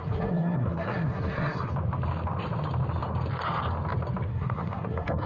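Sonification of Earth's magnetic field during the Laschamp excursion, built from ESA Swarm satellite data using creaking wood and rumbling stones. It is a steady, deep rumble with dense creaking and crackling clicks over it.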